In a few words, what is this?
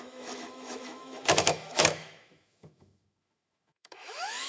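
drill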